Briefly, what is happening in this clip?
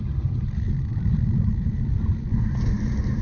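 Steady low rumble of a cyclocross bike being ridden over rough ground, with wind on the microphone and scattered clicks and rattles.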